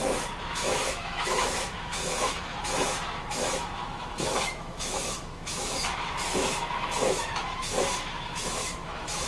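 Aerosol spray can of primer hissing in short repeated bursts, about two a second, as a second coat is sprayed on.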